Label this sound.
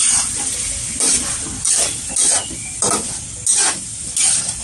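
frying food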